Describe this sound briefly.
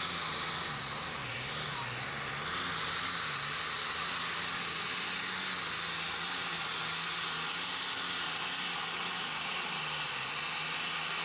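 Allis-Chalmers light super stock pulling tractor making a full-throttle pull down the track.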